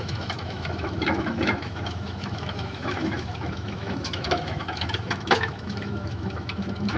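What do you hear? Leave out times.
Hitachi hydraulic excavator's diesel engine running steadily while its bucket dumps soil and sand onto a sieve screen over a dump truck.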